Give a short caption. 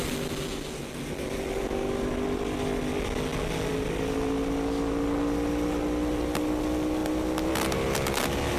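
Yamaha YZF-R1M's crossplane inline-four engine running at a steady cruise, over a haze of wind noise.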